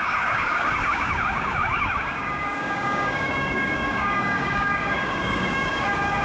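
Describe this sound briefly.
Emergency vehicle siren. First comes a fast-changing tone.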